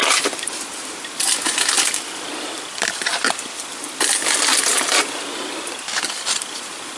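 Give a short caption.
Intermittent crinkling and scraping with a few sharp clicks as a spatula works waffles off aluminium foil on a grill rack and onto a plate.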